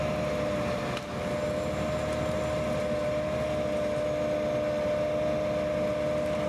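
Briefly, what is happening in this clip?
Hydraulic circular-saw head of a DOLL Tree Trimmer felling crane running with a steady high whine, with the crane's engine running beneath it.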